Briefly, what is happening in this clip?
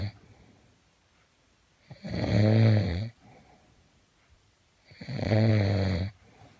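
An adult man snoring in deep sleep.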